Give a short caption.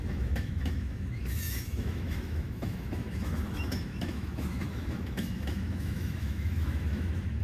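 Freight cars of a passing train rolling by close at hand, a steady deep rumble of steel wheels on rail with repeated clicks over the rail joints.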